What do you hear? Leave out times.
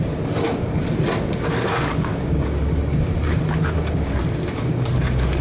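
Hands kneading and stretching glittery fluffy slime: sticky pops and crackles as the slime is squashed and pulled apart.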